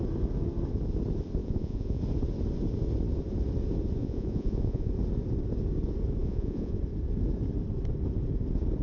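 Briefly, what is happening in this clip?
Steady wind rush over an exterior GoPro on a moving Audi R8 at freeway speed, with a faint engine drone that drifts slightly in pitch underneath.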